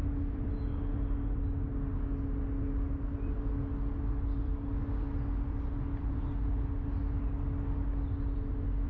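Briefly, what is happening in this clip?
Car driving at a steady pace: low road rumble under a steady, even droning hum that neither rises nor falls.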